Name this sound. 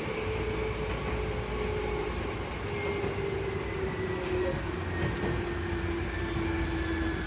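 electric train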